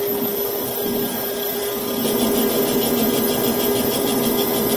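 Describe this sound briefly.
A DIY CNC lathe running with a steady hum while it turns a nylon rod.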